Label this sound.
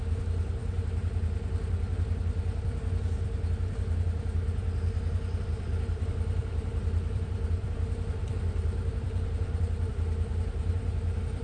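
vehicle engine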